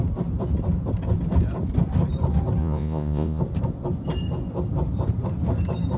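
Light railway carriage running along the track, heard from on board: a steady rumble with the wheels clicking over the rail joints in a quick, even rhythm.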